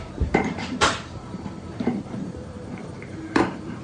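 Handling noise from a phone being moved about: a few sharp knocks and clicks, about half a second, one second and three and a half seconds in, with quiet room tone between.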